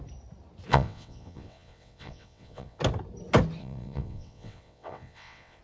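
Toyota FJ Cruiser's doors being opened: the front door is unlatched and pulled open, then the rear-hinged half door behind it is unlatched and swung open. There are four sharp clacks of latch and door, two about a second apart at the start and two half a second apart about three seconds in.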